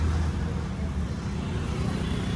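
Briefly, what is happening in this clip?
Road traffic with a steady engine rumble.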